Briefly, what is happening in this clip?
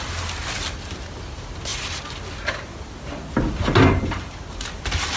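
A WEN benchtop thickness planer being handled and adjusted by hand with its motor off: the height-adjustment crank turning, with scattered clicks and knocks.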